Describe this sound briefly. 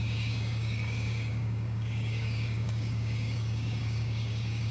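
Ship's diesel machinery running with a steady, unchanging low drone.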